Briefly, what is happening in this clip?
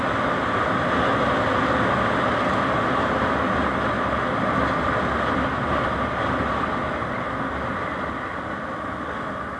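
Bajaj Pulsar NS 200's single-cylinder engine and exhaust at cruising speed, heard from the rider's position with wind rushing past.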